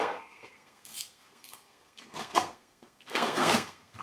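A cardboard box being handled and its flaps pulled open: a series of short rustling, scraping noises, the loudest one near the end.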